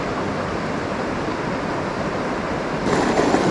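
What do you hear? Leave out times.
Water of a rocky mountain trout stream rushing over stones, a steady rush with no pauses.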